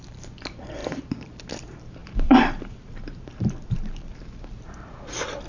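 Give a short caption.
Close-miked eating: crunchy bites and wet chewing of a pickle and barbecue pork rib.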